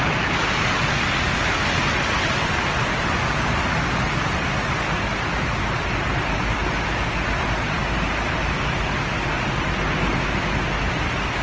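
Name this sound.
rain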